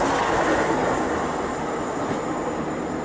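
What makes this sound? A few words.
passenger train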